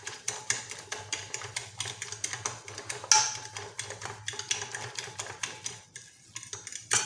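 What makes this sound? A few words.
spoon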